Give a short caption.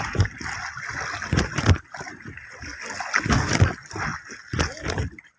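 A hooked fish splashing and thrashing at the surface beside a small wooden outrigger canoe as it is hauled in by hand, with water sloshing irregularly.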